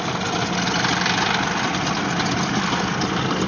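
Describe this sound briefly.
Off-road vehicle's engine running steadily at low revs while it reverses slowly, heard from inside its cab.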